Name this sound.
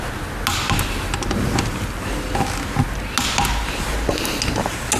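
wrench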